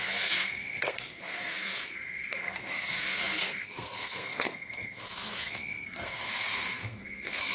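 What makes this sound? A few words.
sandpaper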